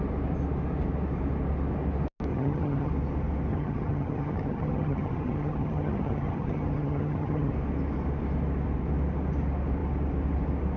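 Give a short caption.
Steady cabin noise of an Airbus A320 in cruise: a low engine drone under the rush of air along the fuselage, heard from inside the cabin.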